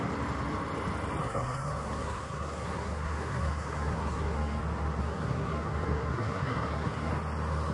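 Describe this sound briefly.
Iarnród Éireann 22000 Class InterCity diesel railcar passing close by, its underfloor diesel engines giving a steady low drone over the rumble of wheels on the rails.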